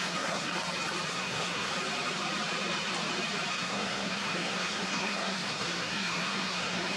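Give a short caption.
Steady, faint background hiss with a low hum underneath, and no distinct event.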